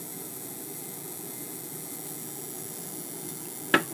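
Steady high-pitched hiss with a sharp click just before the end.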